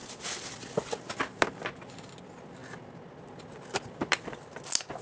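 Plastic shrink wrap being slit and pulled off a sealed trading-card box: crinkling with irregular sharp clicks and snaps, a few louder snaps among them.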